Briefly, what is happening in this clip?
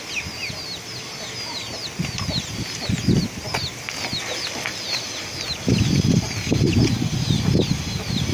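A bird chirping over most of the stretch.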